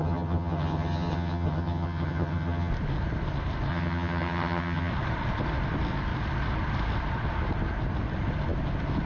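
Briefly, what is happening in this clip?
Steady wind rush on a GoPro's microphone while a road bicycle is ridden, with road and tyre noise underneath.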